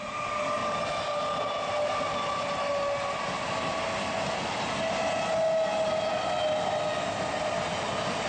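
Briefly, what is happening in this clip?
Electric multiple unit local train running past at speed.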